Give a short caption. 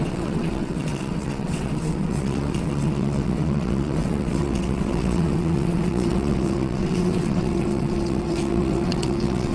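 Passenger train running, heard from inside the carriage.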